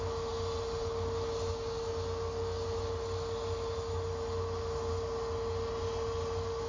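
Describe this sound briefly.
Laser cutter running while it cuts a wooden sheet: a steady whir with a constant mid-pitched hum that does not change.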